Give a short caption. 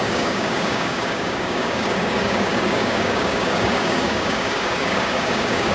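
Steady rushing noise of small sea waves washing against a rocky, pebbly shore.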